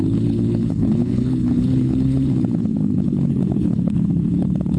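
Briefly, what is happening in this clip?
Engine of an off-road vehicle being ridden on a dirt trail, its pitch rising and falling over and over as the throttle is opened and closed, with rattling from the rough ground. It sounds muffled, with little above the low range.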